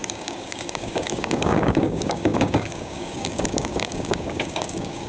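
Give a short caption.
Stormy wind and rain at a marina: a gusting, rushing noise that swells and fades, with many irregular sharp clicks and knocks throughout.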